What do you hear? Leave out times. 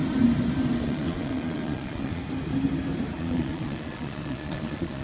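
SNCF BB 7200 electric locomotive pulling away from a near standstill, with a low rumble and hum and several whining tones that slowly rise in pitch as it gathers speed.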